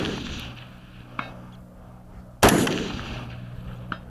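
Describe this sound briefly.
Custom AR-15 in .223 with a muzzle brake firing slow, aimed semi-automatic shots.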